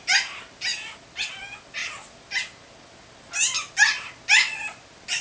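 Yorkshire terrier puppy yapping in short, high-pitched barks, about two a second, with a pause of about a second midway and louder barks after it.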